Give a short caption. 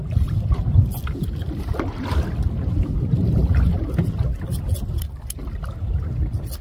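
Wind rumbling on the microphone over water sloshing and splashing against the side of a small open boat, with scattered splashes as a large stingray is held at the surface on a hook.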